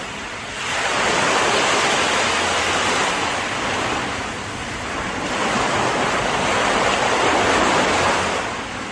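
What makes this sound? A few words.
ocean waves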